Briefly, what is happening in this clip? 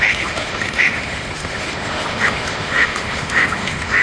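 Mallard quacking.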